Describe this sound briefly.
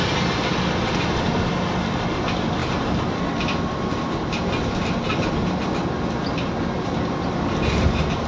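Scania N94UD East Lancs OmniDekka double-decker bus under way, heard from the upper deck: the engine runs with steady road noise and scattered rattles from the body.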